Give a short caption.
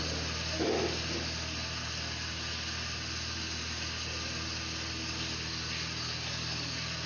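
Small children's faint high-pitched whimpers and vocal sounds over a steady low hum in a room.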